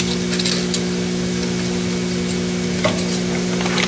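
Steady electrical hum from a CNC-converted Grizzly G0602 lathe, with a few separate sharp clicks as the tool is jogged in a little at a time toward a shim held against the part.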